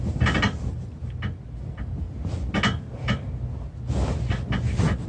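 Bedding rustling in irregular bursts as someone tosses and turns under a comforter, with a soft bump at the very start.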